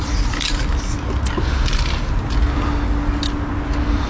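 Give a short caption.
Loop Colors aerosol spray paint can hissing in repeated short bursts as outline lines are sprayed, over a steady low background rumble.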